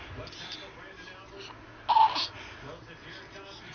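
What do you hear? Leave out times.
Baby's excited vocalizing.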